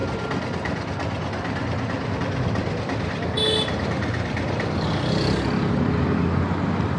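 Road traffic ambience: a steady hum of passing vehicles, with one short horn toot about halfway through and the traffic growing a little louder just after it.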